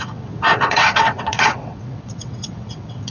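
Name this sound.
feeler gauge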